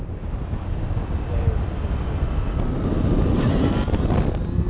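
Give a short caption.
Motorcycle riding at road speed: wind roars across the microphone, and the engine note climbs and drops a few times as the bike accelerates and changes gear.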